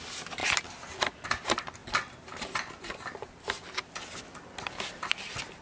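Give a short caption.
Plastic Rummikub tiles clicking and clacking as they are picked up, shuffled across the table and set into plastic tile racks, in quick irregular clicks.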